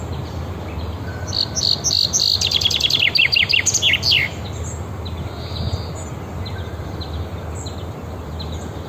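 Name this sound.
songbird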